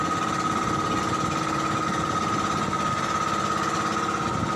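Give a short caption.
Engine of a motorized outrigger boat (bangka) running steadily underway.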